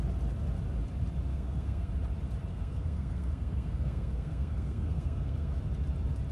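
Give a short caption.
Douglas DC-3's twin radial engines and airframe rumbling steadily as the aircraft rolls fast along the runway, heard from inside the passenger cabin.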